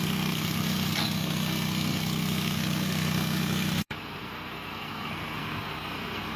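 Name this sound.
engine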